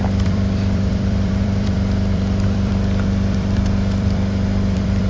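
Steady low electrical hum of the recording setup, with a few faint clicks now and then.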